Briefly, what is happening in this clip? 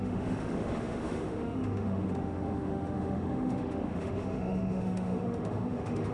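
Orion VII NG diesel-electric hybrid city bus under way, heard from inside: a steady drivetrain hum with faint high steady tones and light rattles.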